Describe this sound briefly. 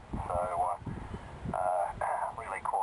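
A voice on 40-metre single sideband (7160 kHz lower sideband) coming out of the small front-panel speaker of the home-built Knobless Wonder transceiver: continuous talk that sounds thin, like a telephone.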